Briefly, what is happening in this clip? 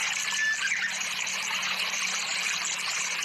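Steady rush of flowing water, with a few brief high bird chirps.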